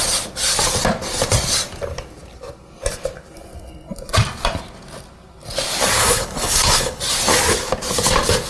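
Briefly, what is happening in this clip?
Onion being sliced on a De Buyer Swing mandoline.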